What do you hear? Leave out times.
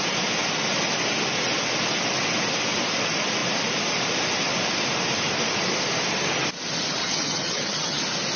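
Steady rushing roar of a large waterfall in full flow.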